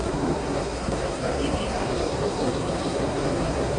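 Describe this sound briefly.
Steady wind rushing across an open field of tall grass.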